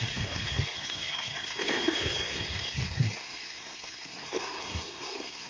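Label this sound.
wind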